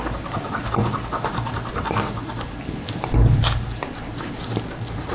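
Small handling noises at a microsoldering bench while the logic board is worked under the microscope: faint clicks throughout, a sharper click about half a second in and a louder knock about three seconds in, over a low steady hum.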